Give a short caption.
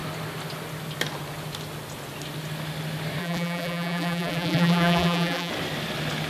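Truck engine running with a steady low hum.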